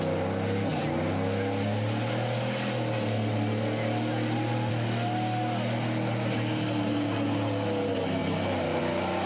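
Lifted mud truck's engine held at high revs, a steady deep drone that wavers only slightly, while its big tires churn through deep mud and water.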